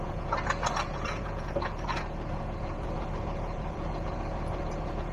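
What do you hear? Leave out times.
John Deere tractor engine idling steadily, with sharp metal clanks and taps now and then as a hitch is fitted to its drawbar with wrenches.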